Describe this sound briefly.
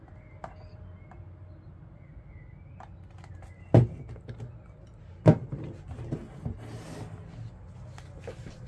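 Handling noise from unboxing: scattered small clicks and taps.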